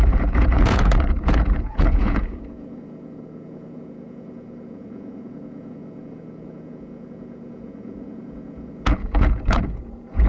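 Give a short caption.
Radio-controlled off-road truck driving hard over rough ground, heard from its onboard camera: loud rushing noise full of rattles and knocks.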